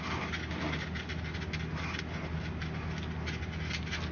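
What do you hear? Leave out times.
Small metallic clicks, taps and scrapes of hand tools on RC car parts: a hex driver turning screws while the shock absorbers are fitted to the front suspension of a 1/8-scale Serpent Cobra SRX8 GT. A steady low hum sits underneath.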